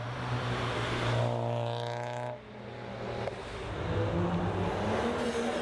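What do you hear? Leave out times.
Several performance cars, BMWs among them, accelerating past one after another, their engine notes rising and falling as they rev and shift gears.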